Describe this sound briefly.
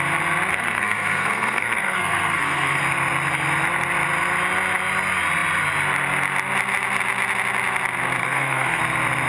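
Gaui 330X quadcopter's electric motors and propellers whirring, heard close from the camera mounted on the craft. The whine is continuous and its pitch wavers up and down as the throttle changes in flight.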